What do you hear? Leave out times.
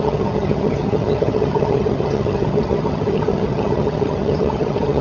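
Aquarium filter running: a steady trickling and bubbling of water over a low hum.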